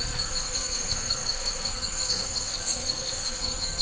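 Insects trilling in a forest ambience: a steady high-pitched trill alongside a second, rapidly pulsing chirp, over a faint low hum.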